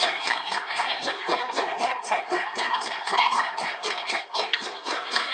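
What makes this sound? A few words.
milling cutter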